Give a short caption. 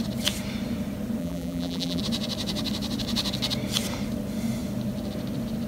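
Ballpoint pen scratching on drawing paper in quick, short hatching strokes, faint.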